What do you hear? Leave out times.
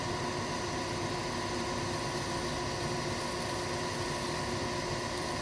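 Milling machine spindle running steadily, a whine of several steady tones, while a twist drill feeds into an aluminum cylinder.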